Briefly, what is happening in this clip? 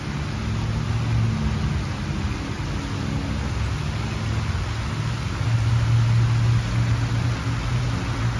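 Water jets of a large outdoor fountain shooting up and splashing down into a pool: a steady rain-like hiss of falling water.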